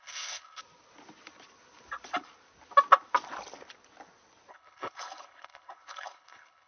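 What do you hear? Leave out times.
Black Copper Marans rooster giving short squawks while being washed in a tub of soapy water.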